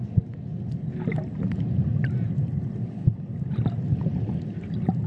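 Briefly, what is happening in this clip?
Muffled underwater noise.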